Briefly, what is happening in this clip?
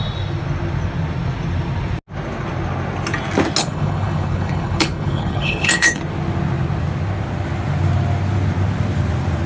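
A handful of sharp metallic clinks and knocks as a Royal Enfield shock absorber is handled and clamped in a steel bench vise.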